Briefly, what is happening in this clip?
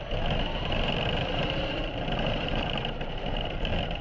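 Radio-controlled car driving over rough asphalt: a steady high motor whine with rumbling tyre and road noise.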